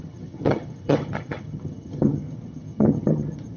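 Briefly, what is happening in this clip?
Firecrackers going off: a series of separate sharp bangs.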